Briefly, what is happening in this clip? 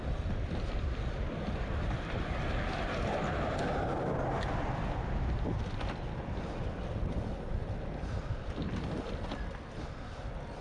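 Wind rushing over the microphone of a bicycle being ridden along an asphalt road, with a steady low rumble.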